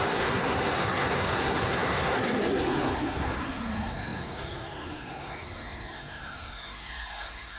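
Electrolux Cyclonic Lite bagless upright vacuum cleaner running with a steady whine, then winding down about two and a half seconds in, its pitch falling as the motor and brush roll coast to a stop.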